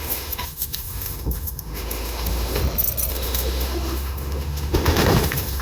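Hens clucking and murmuring softly while pecking food off a plastic plate, with scattered pecking clicks. A louder scuffle a little past four and a half seconds in comes as one hen steps up onto the plate.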